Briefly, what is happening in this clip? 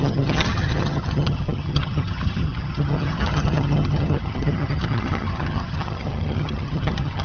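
Wind buffeting the microphone of a camera on a moving mountain bike, over tyres rolling on a dirt trail and the bike rattling and knocking over bumps.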